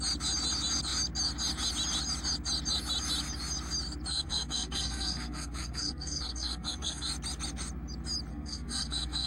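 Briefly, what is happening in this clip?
Nestling songbirds in a nest box begging, a dense, rapid high-pitched chirping chorus.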